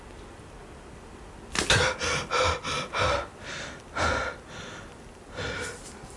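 A man breathing heavily in a run of about eight ragged, gasping breaths, starting about one and a half seconds in and thinning out toward the end.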